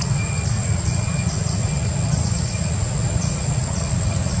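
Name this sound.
insects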